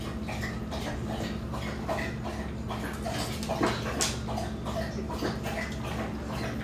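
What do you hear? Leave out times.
A dog whining faintly several times in short whimpers.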